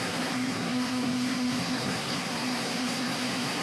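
Small engine running steadily at one unchanging pitch, with a dense rushing noise over it.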